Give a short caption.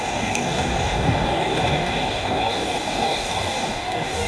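Underwater ambience on a scuba dive: a steady rush of water noise.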